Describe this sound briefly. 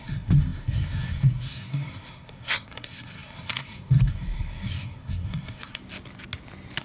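Off-camera handling noise: scattered light clicks, brief rustles and scrapes, and a few soft low thumps, with quiet gaps between them.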